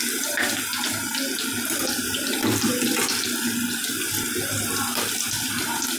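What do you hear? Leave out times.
Breaded chicken-and-potato balls deep-frying in a pan of hot oil: a steady sizzle with many sharp crackles and pops.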